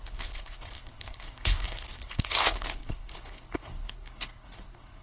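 Foil trading-card pack wrapper being torn open and crinkled by hand, in several crackling bursts; the loudest comes about two seconds in. A few soft thumps on the table come in between.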